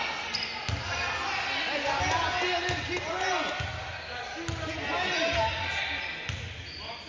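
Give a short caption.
Basketball bouncing on a hardwood gym floor, with voices echoing in a large gymnasium.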